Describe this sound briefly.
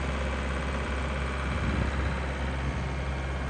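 Turbocharged John Deere diesel engine of a Sullair 185 CFM portable air compressor running at a steady speed.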